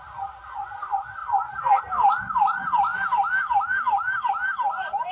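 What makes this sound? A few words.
siren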